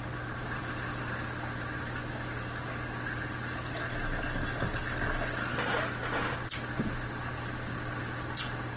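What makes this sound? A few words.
background noise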